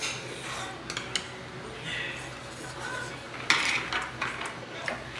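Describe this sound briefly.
Metal spoons and chopsticks clinking and scraping against earthenware ttukbaegi bowls and steel rice bowls while eating soup, a scatter of sharp clinks.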